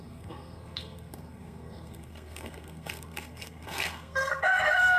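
A rooster crows near the end, one long loud call held for about a second and a half.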